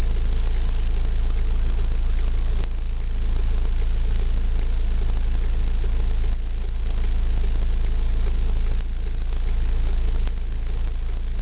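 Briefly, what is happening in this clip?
Steady low vehicle engine rumble heard from inside a car.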